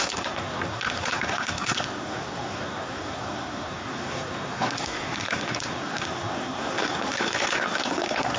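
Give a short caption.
Crinkling and rustling of thin plastic plant trays being handled in scattered bursts as violas are pulled from their cells and set into compost.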